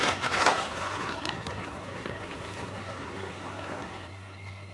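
Pot of instant noodles simmering in broth, bubbling and crackling, busiest in the first second, then settling to a steady soft hiss that drops away near the end.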